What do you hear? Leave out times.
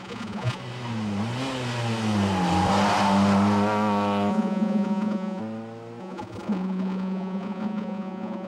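Rally car engine at high revs coming through a bend.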